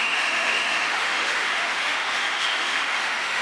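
Audience applauding steadily, with a couple of high whistles rising above the clapping.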